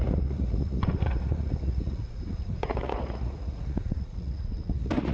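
Aerial firework shells bursting in the distance: four sharp bangs, each with an echoing tail, the third followed by brief crackling. Under them runs a constant low rumble of wind on the microphone.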